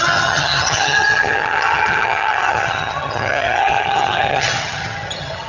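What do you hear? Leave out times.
Volleyball rally on a hardwood indoor court: sharp slaps of the ball being served, passed and hit.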